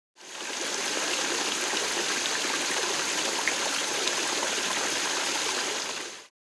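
Steady splashing of a small rock waterfall spilling into a garden pond, fading in after a moment of silence. Near the end it cuts out briefly and gives way to a brighter, slightly louder rush of falling water.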